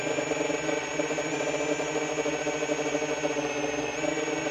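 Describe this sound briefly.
A 10-inch FPV quadcopter's four brushless motors and propellers whining as it flies, picked up by the drone's own onboard recorder.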